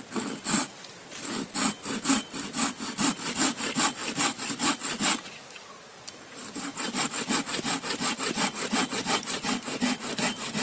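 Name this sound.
hand saw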